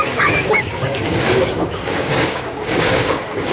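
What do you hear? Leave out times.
A flock of 12-week-old layer pullets clucking and calling, many birds at once.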